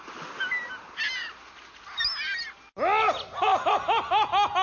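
Large gull giving its long call: a loud, rapid run of arched yelping calls, about five a second, that starts suddenly about three seconds in. Before it come fainter scattered calls.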